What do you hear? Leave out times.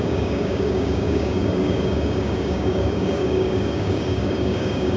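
Inside an MRT metro carriage running along the track: a steady rumble of wheels and running gear, with constant tones ringing through it.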